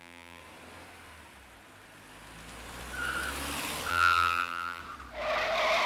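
Car approaching with a low engine rumble that grows louder, tyres squealing, then a loud skid as it brakes hard to a sudden stop near the end.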